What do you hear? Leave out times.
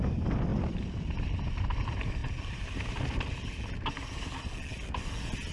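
Mountain bike rolling fast over a dirt pump track, with steady wind buffeting on the microphone and tyre rumble, and scattered knocks and rattles from the bike over the rollers.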